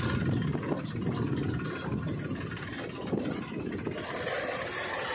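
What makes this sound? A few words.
tractor engine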